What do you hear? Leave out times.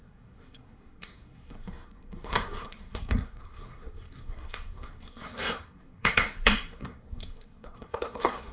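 Wrapping being torn and crinkled as a sealed box of Upper Deck The Cup hockey cards is opened, mixed with frequent sharp clicks and taps from handling the box and its contents.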